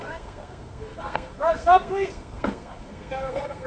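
Voices calling out on a soccer field, with a loud call near the middle, and two sharp knocks about a second apart.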